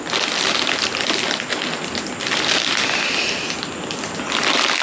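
Foil letter balloon crinkling and crackling as it is handled and a straw is worked into its valve, then breath blown through the straw to inflate it, loudest near the end.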